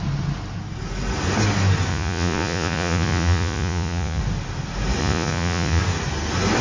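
2013 Hyundai Santa Fe Sport's 2.0-litre turbocharged four-cylinder idling, then revved several times in Park, rising to about 3,000 rpm and falling back each time, heard from inside the cabin.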